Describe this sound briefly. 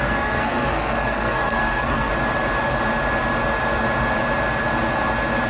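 Steady fan-like hiss with a faint high whine, the workshop's running equipment.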